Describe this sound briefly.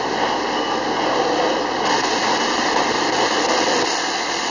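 High-pressure roof-cleaning rig running: a steady rush of pump and motor noise mixed with the hiss of water jets.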